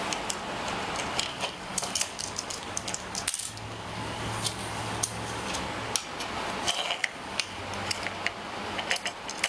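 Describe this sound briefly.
Repeated sharp clicks and knocks of small hard parts being handled and fitted at a router table, over steady background noise.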